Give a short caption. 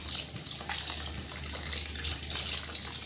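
Wet shredded editan leaves being squeezed and worked by hand in water in a plastic colander, with splashing, sloshing and squelching as the water drains through: the leaves are being washed to rinse out their bitterness.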